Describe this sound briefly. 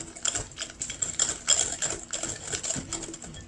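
Wire whisk beating egg into creamed butter and sugar in a bowl.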